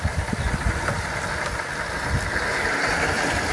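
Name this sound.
electric motor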